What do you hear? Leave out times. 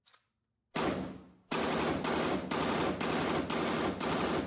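POF CW39 rifle firing: one shot.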